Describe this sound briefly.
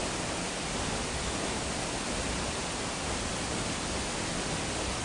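Stäubifall, a powerful 100-metre single-drop waterfall.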